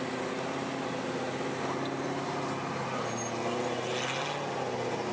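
Off-road race car's engine running at a steady speed, with a brief hiss about three and a half seconds in.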